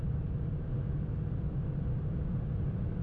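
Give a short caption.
Fiat Panda at motorway speed heard from inside the cabin: steady engine drone with road and wind noise and a faint steady whine above it.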